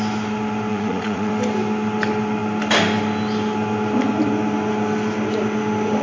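A steady mechanical hum, as from a running household appliance, with one sharp click about three seconds in.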